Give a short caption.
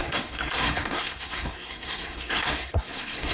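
Red factor canaries fluttering and hopping about a wire cage: irregular wing flaps and small taps, a few short chirps, and several low thumps.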